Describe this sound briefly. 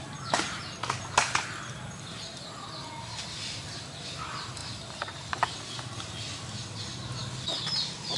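Birds chirping and chickens clucking, with scattered sharp knocks and clicks from time to time.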